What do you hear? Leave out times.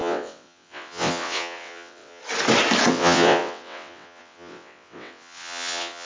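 Plastic packaging bag and paper instruction leaflets rustling and crinkling as they are handled and unpacked, in irregular bursts with quiet gaps.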